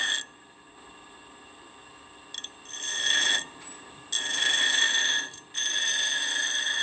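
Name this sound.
bench grinder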